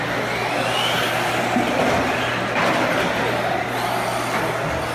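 Redcat Volcano EPX Pro electric RC trucks racing, their brushless motors whining up in pitch as they accelerate, over a steady rush of noise. A sharp knock comes just under three seconds in.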